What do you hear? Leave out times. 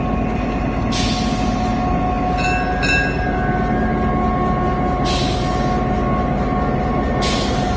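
EMD GP7 diesel locomotive's 16-cylinder 567 two-stroke engine running steadily with a held whine as the locomotive rolls slowly along the track.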